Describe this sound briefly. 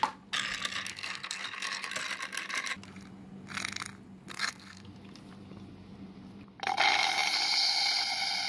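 Making an iced rose-milk drink in a glass.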